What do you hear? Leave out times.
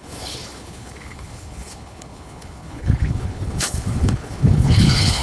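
A Mathews Z7 compound bow shot with a finger release.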